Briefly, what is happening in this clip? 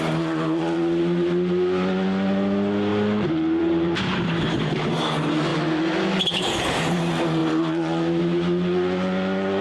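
Škoda Fabia Rally2 rally cars, turbocharged 1.6-litre four-cylinders, passing one after another at racing speed. The engines rev hard, climbing in pitch and dropping sharply at each gear change or lift, several times over.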